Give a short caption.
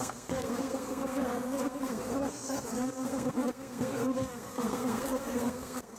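A dense mass of honey bees buzzing in a loud, steady hum as they are released from a removal box onto a hive. The bees are defensive, which the beekeepers suspect may be a sign of partly Africanized bees. A few light knocks come from handling the hive boxes.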